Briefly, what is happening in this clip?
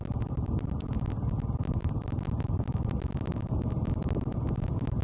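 Motorcycle running steadily at road speed, heard from on the bike as a constant low rumble of engine and wind on the microphone.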